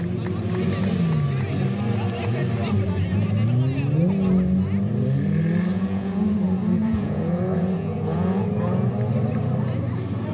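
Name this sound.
race car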